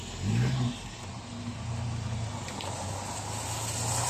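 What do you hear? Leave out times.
Car running along a rain-soaked road, heard from inside the cabin: a steady engine hum with tyre noise on the wet surface.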